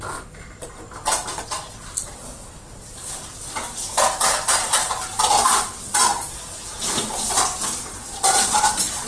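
A metal utensil scraping and clinking against a wok in quick irregular strokes, sparse at first and busiest from about three and a half seconds in, with one sharp knock near the middle.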